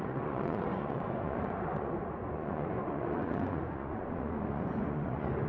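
F/A-18 Hornet fighters taking off in afterburner: loud, steady jet engine noise from their twin F404 turbofans.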